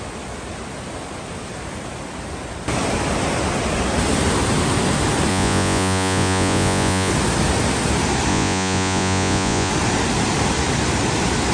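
Steady rush of white water pouring over a dam spillway and churning through river rapids, becoming much louder about three seconds in.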